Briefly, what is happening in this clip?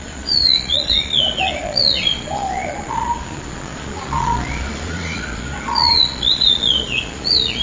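Wild birds calling: three bouts of high, quickly falling chattering phrases.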